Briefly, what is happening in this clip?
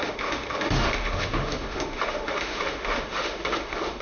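Kitchen clatter of dishes and cutlery being handled.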